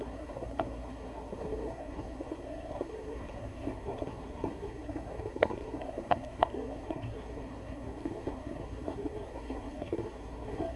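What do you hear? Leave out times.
Steady, muffled water noise picked up by a camera sitting underwater on a silty bottom.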